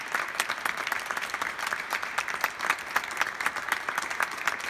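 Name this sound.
applause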